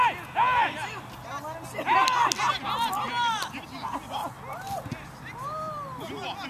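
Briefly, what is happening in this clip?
Men shouting and calling out across a soccer field during a match.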